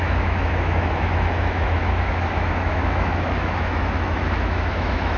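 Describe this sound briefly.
Steady city traffic noise.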